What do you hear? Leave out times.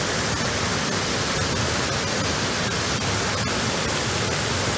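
Steady rushing of water spilling over a small stone weir on a forest stream.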